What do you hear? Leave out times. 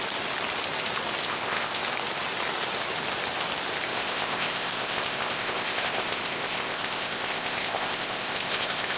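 Steady rain.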